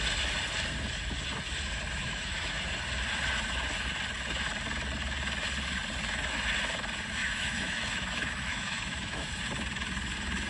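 Helicopter coming in to land on a grass pad, its engine and rotor running as a steady noise with no sharp events.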